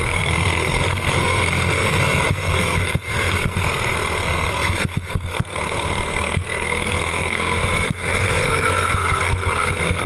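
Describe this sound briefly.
Racing kart engine running hard, heard from onboard the kart, its pitch falling and climbing again several times through the lap. Scattered brief sharp crackles and dropouts break through it.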